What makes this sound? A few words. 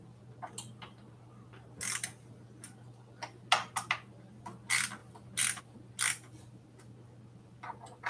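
ratchet wrench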